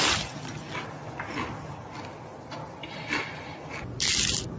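Crisp crunching of a bite into fried chicken: a loud crunch at the start, a few faint crunches after it, and another loud crunch near the end.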